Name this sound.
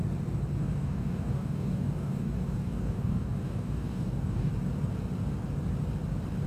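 boat engine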